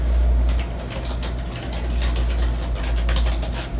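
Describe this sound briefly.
Typing on a computer keyboard.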